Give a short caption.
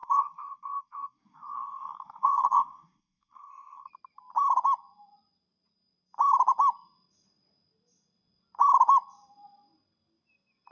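Zebra dove (perkutut) cooing.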